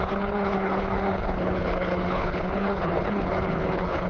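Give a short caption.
DJI Phantom quadcopter's electric motors and propellers, heard from a camera mounted on the drone itself: a loud steady whine as it lifts off and flies.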